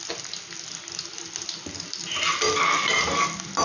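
Oil sizzling faintly in a tempering of spices, dals and peanuts. About two seconds in, a metal slotted spoon starts stirring and scraping against the aluminium pan, with a sharp knock near the end.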